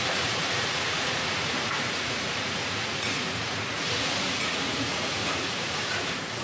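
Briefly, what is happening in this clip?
Scallops sizzling on a hot flat steel griddle as liquid is squirted onto them from a squeeze bottle.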